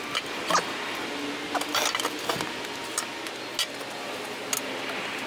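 Potato gun barrel and rod being handled: about ten scattered sharp clicks and light knocks over a steady hiss.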